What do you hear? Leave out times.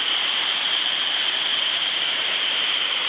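Whitewater pouring over a river weir and churning in the stopper wave below it: a loud, steady rush of water that never lets up.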